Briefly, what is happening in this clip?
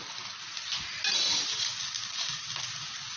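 Egg omelette frying in oil in a nonstick pan: a steady sizzle.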